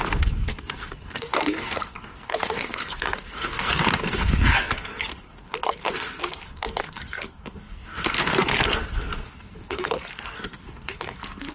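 Handfuls of fishing bait splashing onto a calm lake surface beside an inflatable boat, in about a dozen short splashes at irregular intervals.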